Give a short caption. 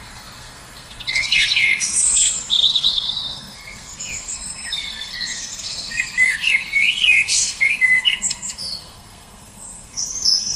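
Several songbirds singing and calling.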